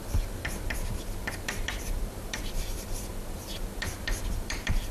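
Chalk writing on a green chalkboard: a run of short, irregular taps and scratches as letters are written.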